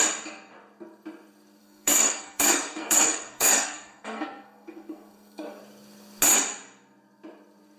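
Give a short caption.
Hammer blows driving a punch held against the steel auger housing of a John Deere TRS 24 snowblower, to straighten bent metal. About eight sharp, irregularly spaced strikes come through.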